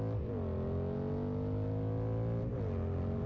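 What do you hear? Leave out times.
Harley-Davidson Roadster's air-cooled V-twin, bored to 1275cc with a Hammer Performance kit and running a Cobra exhaust, accelerating through the gears.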